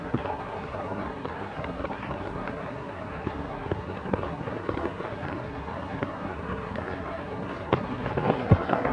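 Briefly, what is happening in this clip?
Steady hiss with frequent small crackles and pops: the surface noise of an early-1930s optical film soundtrack.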